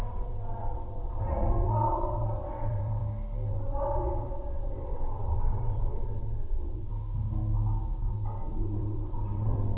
Ventspils, Latvia, artillery correction tower
The stairs in arlillery correction tower. Recorded with geophone.
Kurzeme, Latvija